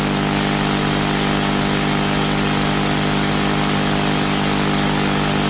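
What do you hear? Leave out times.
Steady background noise: a constant hiss with a low electrical hum underneath, unchanging throughout.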